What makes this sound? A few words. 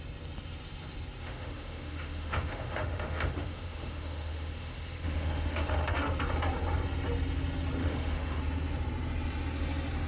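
excavator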